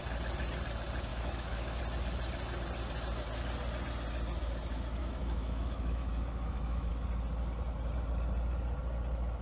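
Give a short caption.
Jet boat's 454 big-block V8 idling steadily.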